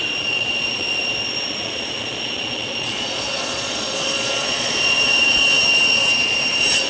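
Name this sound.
table saw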